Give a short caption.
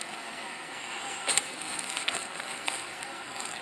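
Handling noise from the phone and the card of press-on nails being moved: low rustling with a few small, sharp clicks scattered through it.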